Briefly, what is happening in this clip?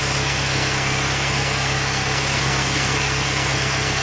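Mazda MX-5's four-cylinder engine idling steadily through a Goodwin Racing Street Single aftermarket exhaust with header and midpipe.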